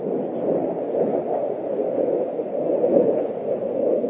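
Jet engine noise from a JF-17 Thunder's single Klimov RD-93 turbofan during a flying display: a steady, muffled rumble with no distinct events.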